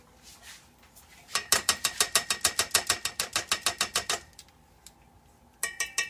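Measuring spoon stirring sauce in a stainless steel saucepan, knocking against the side of the pan about eight times a second so that the pan rings. The stirring pauses for about a second and a half partway through, then starts again.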